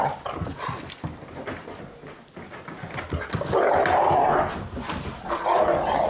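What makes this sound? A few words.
dog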